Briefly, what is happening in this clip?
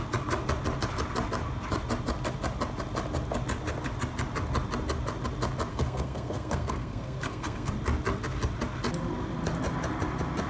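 Felting needle stabbing repeatedly through wool into a foam pad.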